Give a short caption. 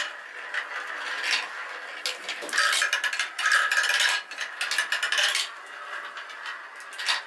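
Glass marbles rolling and clattering through a plastic marble run: rumbling round funnel bowls, knocking against each other and the track, and dropping through chutes, with many sharp clicks.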